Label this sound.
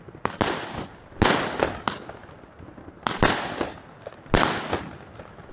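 fireworks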